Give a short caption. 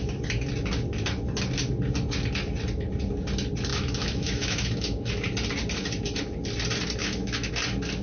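Marker writing on heavy-duty aluminium foil.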